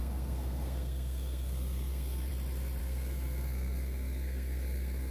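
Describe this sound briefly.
Heavy machinery engine running steadily at a construction site.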